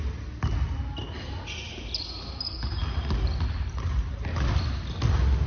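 Basketballs bouncing on a wooden gym floor, with several short, high squeaks of basketball shoes on the boards and players' voices mixed in.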